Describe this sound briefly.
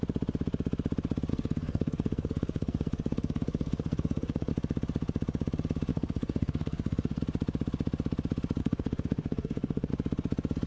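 Yamaha 250 dirt bike's single-cylinder engine running steadily.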